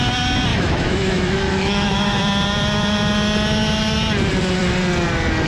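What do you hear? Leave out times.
A KZ shifter kart's 125cc two-stroke engine racing at full throttle.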